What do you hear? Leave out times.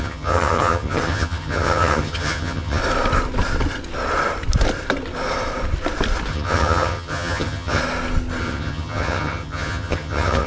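Mountain bike riding over rough singletrack: wind rumble on the camera, with scattered rattles and knocks from the bike over the trail.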